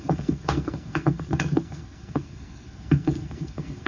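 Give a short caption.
A metal spoon stirring a glue and shaving-foam slime mixture in a plastic bowl.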